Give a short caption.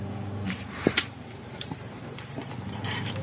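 A steel socket and extension bar clinking and tapping as they are handled and fitted onto a bolt, with a few sharp metal clicks.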